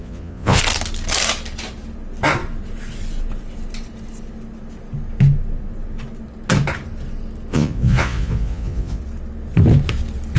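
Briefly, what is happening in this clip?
Trading cards being sleeved and handled: plastic card sleeves and toploaders rustling, crinkling and clicking.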